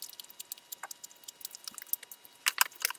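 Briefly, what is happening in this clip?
Threaded end of a Kubota L3560's mechanical top link being spun by hand in its threaded body.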